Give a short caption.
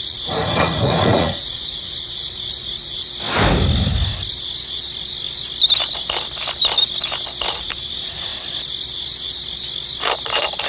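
A steady background of insect chirring with scattered small clicks as toy tractor parts are handled and fitted.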